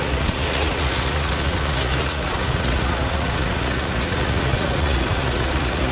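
Steady low rumble of road traffic, with a plastic carrier bag rustling and crinkling as it is packed into an insulated delivery box and its handles are tied.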